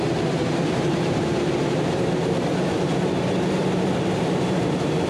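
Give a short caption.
Claas Jaguar self-propelled forage harvester chopping corn silage, running steadily at full load alongside the tractor pulling the silage wagon.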